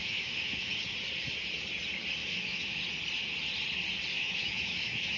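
A large flock of birds roosting in trees, many calling at once in a dense, steady, high-pitched chorus.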